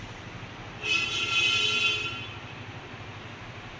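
A single horn blast, like a vehicle horn honking, about a second in and lasting just over a second, over a steady background hiss.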